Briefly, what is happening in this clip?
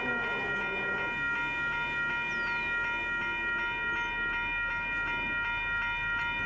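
Railcars rolling past on the rails.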